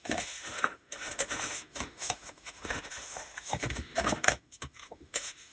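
Sheets of scrapbook paper and card being leafed through and slid over one another: a faint, irregular run of rustles and light clicks.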